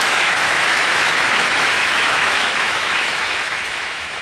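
Large theatre audience applauding, a dense steady clapping that fades away near the end.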